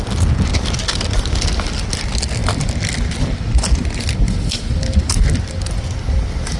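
Footsteps over dry, cracked mud and dead twigs, with scattered sharp crackles, over a steady low rumble.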